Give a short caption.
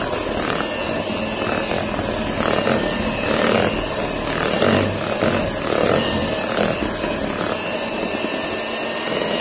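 Electric hand mixer running steadily, its twin wire beaters whipping butter and icing sugar into buttercream, with frequent clicks as the beaters knock against the bowl.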